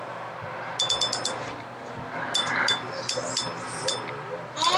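Light metallic clicks from a Shimano Stradic CI4 spinning reel being handled and turned: a quick run of about six clicks about a second in, then scattered single clicks.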